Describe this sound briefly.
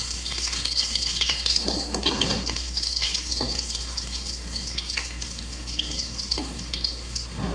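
Sliced garlic sizzling steadily in olive oil in a wok as it browns, stirred with a silicone spatula that scrapes the pan now and then.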